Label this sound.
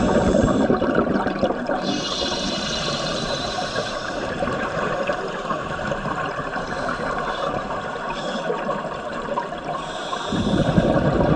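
scuba regulator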